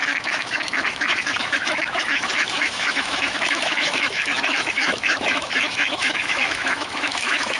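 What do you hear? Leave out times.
A large flock of mallards quacking continuously, many short calls overlapping into a dense chatter, as the ducks crowd in for bread.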